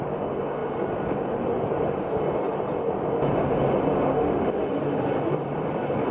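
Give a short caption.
Electric rack railcar of the Pilatus Railway running on its cogwheel rack track: a steady drone with a constant hum, heard from inside the car with the window open.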